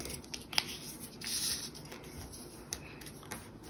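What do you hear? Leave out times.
Sheet of A4 printer paper being folded and creased by hand against a wooden tabletop: faint rustling with a few small clicks as fingers press the fold flat.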